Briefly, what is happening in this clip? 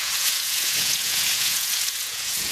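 Diced bacon and onion sizzling steadily in a hot frying pan, stirred now and then with a wooden spatula that scrapes and taps against the pan.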